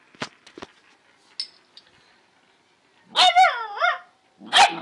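Labrador puppy barking: high-pitched yaps about three and a half seconds in, and another loud bark near the end, after a few sharp knocks in the first two seconds.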